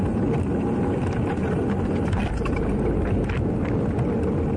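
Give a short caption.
Wind buffeting the microphone of a bike-mounted action camera while bicycle tyres roll over a rough gravel and dirt track, with frequent small clicks and rattles from the bike over the stones.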